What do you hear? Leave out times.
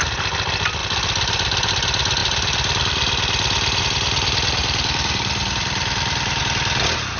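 Honda GX31 four-stroke engine on a mini tiller being pull-started: several short pulls.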